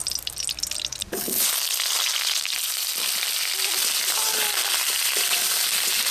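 Pieces of pointed gourd (potol) hitting hot mustard oil in an aluminium wok. The sizzling starts suddenly about a second in, then goes on as a steady, loud frying hiss while the pieces are stirred.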